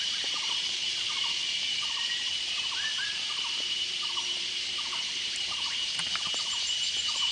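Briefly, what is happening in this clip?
Forest insects, such as crickets or cicadas, shrilling steadily at a high pitch.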